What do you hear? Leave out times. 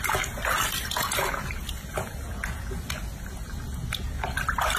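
Water sloshing and splashing in a filled bathroom sink as a baby monkey is bathed in it, with many small sharp splashes.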